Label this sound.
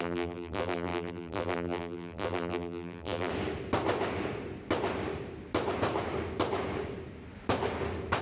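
gunshot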